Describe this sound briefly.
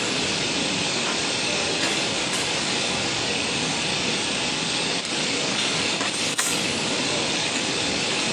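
Steady loud hiss of laser welding machinery running, with a few short sharp clicks scattered through it.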